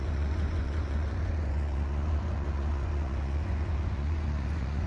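A vehicle engine idling steadily: a constant low hum.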